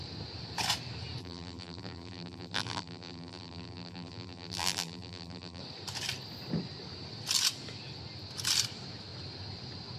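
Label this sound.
rifle drill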